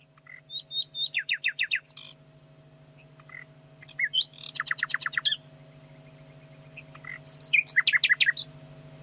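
A bird chirping in three quick runs of short, falling notes, about six a second, with pauses between the runs, over a steady low hum.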